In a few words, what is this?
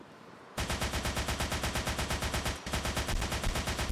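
gunfire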